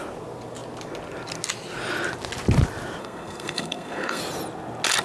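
DSLR shutter firing once, a sharp double click a little over two and a half seconds in, from a Canon 5D Mark III. A brief rustle follows near the end.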